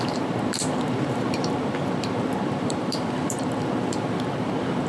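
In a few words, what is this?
chewing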